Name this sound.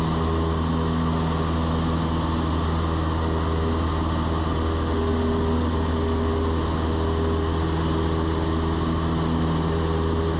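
light aircraft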